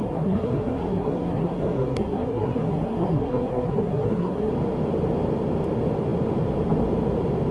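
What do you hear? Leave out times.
Steady road and engine noise inside a car's cabin cruising at about 100 km/h on a freeway, picked up by a windscreen dashcam.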